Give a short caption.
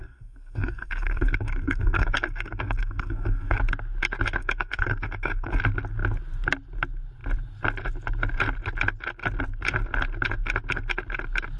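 Mountain bike ridden hard down a dirt trail, picked up by a homemade spinning GoPro rig.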